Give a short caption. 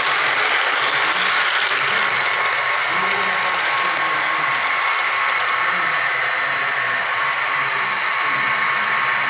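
Model freight train running past on sectional track: a steady whirring rattle of wheels on the rails and the locomotives' motors.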